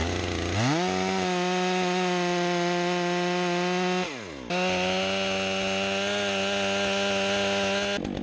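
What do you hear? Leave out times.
Stihl MS 661 two-stroke chainsaw cutting into a large tree trunk.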